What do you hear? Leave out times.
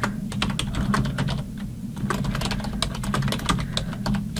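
Computer keyboard typing.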